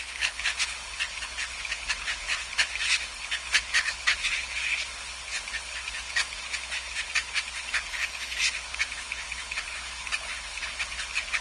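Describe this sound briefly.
Extra-fine steel nib of a TWSBI ECO fountain pen scratching across paper in short, irregular strokes and ticks as characters are written. Faint.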